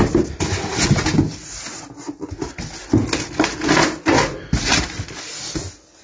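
Cardboard box flaps and plastic packing wrap being pulled open by hand, rustling and crinkling in irregular bursts.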